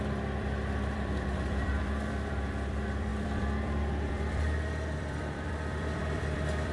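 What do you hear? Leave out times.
Antonio Carraro TC5800f tractor's engine running under load with its offset flail mower cutting grass, a loud, steady mechanical drone.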